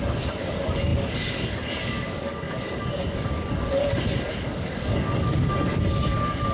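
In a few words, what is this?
steam train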